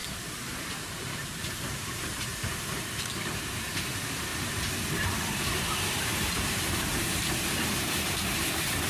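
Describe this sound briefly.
GWR 64xx pannier tank steam locomotive hauling a rake of coaches past, with a steady hiss of steam that grows louder as the train nears, and light clicks of wheels over rail joints.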